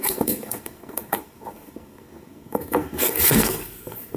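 A cardboard box being opened by hand: scattered taps, clicks and scrapes of the cardboard lid, a short lull, then more scraping and rustling with the loudest scrape about three and a half seconds in.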